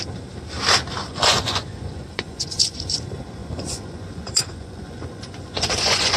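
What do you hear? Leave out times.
Coffee beans and small coffee gear being handled by hand: bursts of rattling and scraping.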